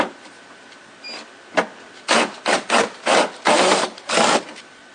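Socket wrench ratcheting as a 10 mm bolt inside a truck's plastic fender liner is worked loose: a few sharp clicks, then a quick run of about seven short ratcheting strokes in the second half.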